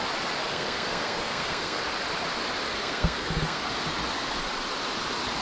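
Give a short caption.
Steady loud rush of river rapids on the Chattooga River, with a few dull low thumps now and then.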